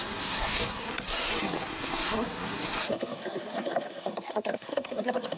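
Wading footsteps splashing through shallow creek water, with wind rumbling on the microphone. About three seconds in the sound changes abruptly to water rippling along a kayak hull as it is pulled through the shallows, with splashing steps further off.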